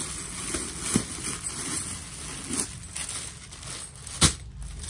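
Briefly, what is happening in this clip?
Clear plastic packaging on folded suits crinkling and rustling as the packets are handled and laid down, with a few sharp clicks spread through it.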